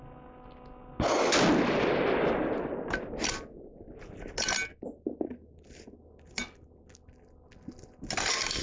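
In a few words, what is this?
rifle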